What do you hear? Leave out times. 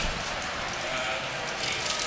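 Low room tone in a large hall between speakers.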